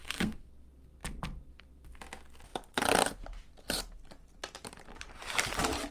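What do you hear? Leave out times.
Plastic packaging crinkling and tearing as a vacuum-sealed slab of raw pork is pulled out of its pouch.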